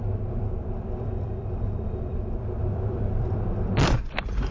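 Road noise inside a moving car, a loud steady low rumble, then about four seconds in a sudden loud crash as the car is rear-ended, followed by rattling and clatter.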